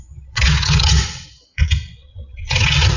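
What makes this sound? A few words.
magnetic balls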